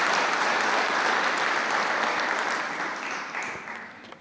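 Church congregation applauding, the clapping holding steady and then dying away over the last second or two, with a few short knocks near the end.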